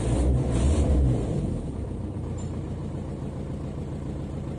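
Isuzu 4D32 four-cylinder diesel engine running, heard from inside the truck's cab. It swells louder for about the first second and a half as it revs, then settles to a steady idle.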